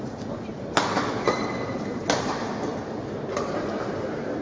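Badminton rally: sharp racket strikes on the shuttlecock, about one a second, with brief shoe squeaks on the court floor.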